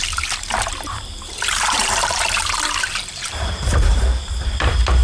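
Water splashing as leafy herbs are rubbed by hand in a plastic colander sitting in a basin of water; about one and a half seconds in, a rush of water pours and drains as the colander is lifted out. Low thumps follow near the end as the plastic bowls are handled and set down.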